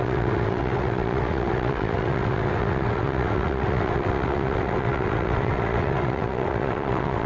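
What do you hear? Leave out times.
Steady hum of airport ground machinery running at a constant speed, with a fixed low drone.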